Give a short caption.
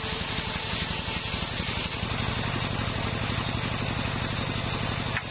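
Homemade engine-driven table circular saw running steadily, the engine's even beat underneath.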